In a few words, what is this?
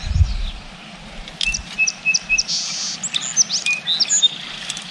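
bird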